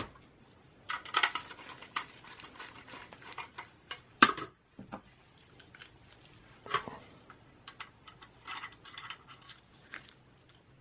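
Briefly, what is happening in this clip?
Phillips screwdriver driving small screws into a metal drive caddy holding a 2.5-inch solid state drive, with light metallic clicks, fast runs of small ticks and clinks from the sheet-metal caddy being handled.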